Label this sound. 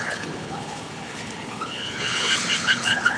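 rooster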